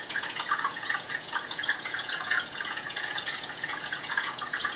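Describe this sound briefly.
Steady trickling and splashing of aquarium water: a dense, unbroken crackle of many small splashes.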